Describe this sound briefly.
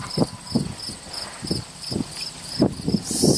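Insects chirping steadily in rapid, evenly repeated pulses, with scattered light clicks and rustles.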